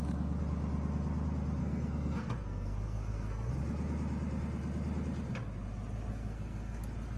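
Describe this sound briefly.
The engine of a 1966 Ford Mustang coupe running steadily, its note shifting a few times as the car is driven off.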